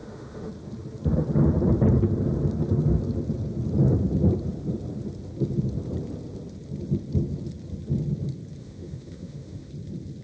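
Thunder rolling over steady rain. The rumble swells about a second in and again around four seconds, then fades toward the end.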